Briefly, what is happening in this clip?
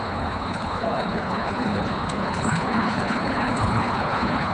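Outdoor backyard ambience dominated by a steady, high-pitched insect drone, over a low background rumble. Brief high bird chirps come at scattered moments.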